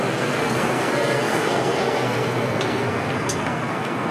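Road traffic passing on a city street: a steady rumble of vehicles going by, with a couple of faint ticks about three seconds in.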